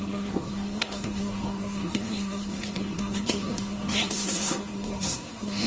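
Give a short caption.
Gloved hands pulling apart and picking at a sauce-soaked sheep's head on a plate: sticky, wet handling noises, crinkling plastic gloves and scattered clicks and taps on the plate, with eating sounds. A steady low hum runs underneath.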